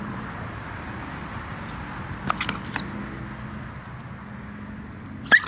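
A corgi snarls and snaps at a gloved hand pushed toward its face, an aggressive warning reaction. There are two short, sharp outbursts, one about two seconds in and a louder one near the end, over a steady background hum.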